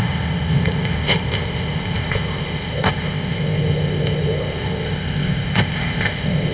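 Sharp smacks of a football slapping into hands, three times, the last and loudest near the end, over a steady low hum.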